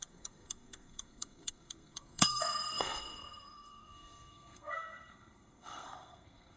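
A countdown timer ticking about four times a second, then a single bell-like ding that rings on and fades over about two seconds as the timer runs out. A dog barks twice near the end.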